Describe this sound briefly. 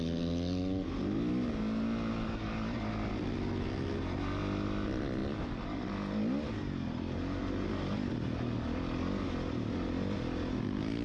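Dirt bike engines revving, their pitch rising and falling over and over as the bikes accelerate and shift, with more than one engine often heard at once.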